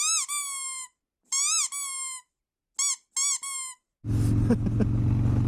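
Squeaky toy noise edited in over silence: about seven squeaks in three quick groups, each group a short rising squeak followed by a longer falling one. About four seconds in, the Harley-Davidson Street Bob's engine and wind noise cut back in.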